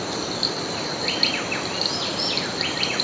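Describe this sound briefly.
Rainforest insect chorus: a steady, pulsing high-pitched trill that runs throughout, over a steady low rushing background.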